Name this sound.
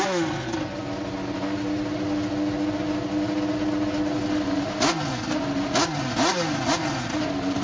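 race car engine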